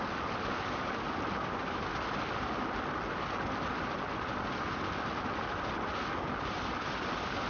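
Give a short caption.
DN iceboat running fast over the ice: a steady, loud rushing noise of the runners on ice, with a steady mid-pitched ring in it and no change in level.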